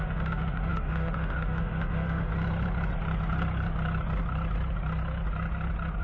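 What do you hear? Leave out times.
1950 Fordson Major E27N's 4.4-litre four-cylinder side-valve engine, running on TVO (tractor vaporising oil), running steadily at idle.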